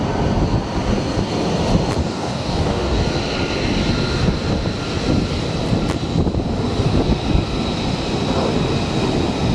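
F-35C's single turbofan engine running at taxi power as the jet rolls across a carrier deck: a steady rumble with a thin high whine over it.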